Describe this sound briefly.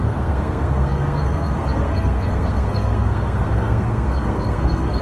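Steady low outdoor rumble.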